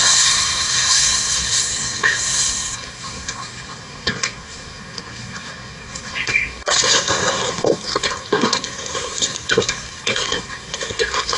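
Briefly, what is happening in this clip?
Paratha dough sizzling on a hot iron tawa.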